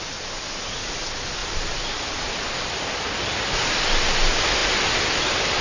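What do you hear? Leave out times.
Steady rushing outdoor hiss.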